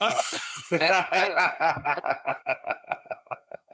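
Men laughing together, the laughter breaking into quick repeated chuckles that taper off near the end.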